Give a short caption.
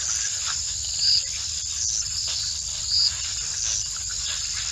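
Night insect chorus of crickets.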